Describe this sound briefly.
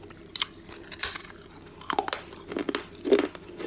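A person biting off and chewing pieces of a fired clay cantarito cup: dry, hard crunching. A few scattered crunches come first.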